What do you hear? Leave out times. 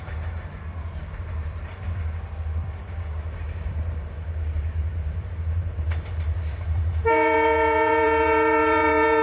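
Bangalore City–Jodhpur Superfast Express running through the station at speed: a low rumble builds as it approaches.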